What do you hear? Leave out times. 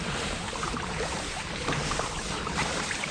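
Wind buffeting the microphone, a low rumbling noise, over open water, with faint scattered ticks of small waves lapping at a kayak's hull.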